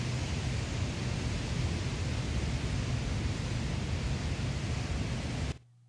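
Steady rushing noise of the flooded Pigeon River, full of low rumble, cutting off abruptly near the end.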